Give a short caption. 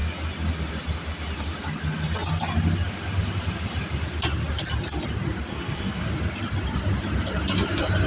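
Small, irregular metal clicks as a multi-prong transfer tool hooks knitted stitches back onto the needles of a chunky knitting machine, over a low steady hum.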